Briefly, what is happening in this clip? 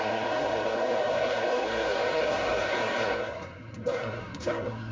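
BNSF freight locomotive's air horn blowing for the grade crossing: long blasts.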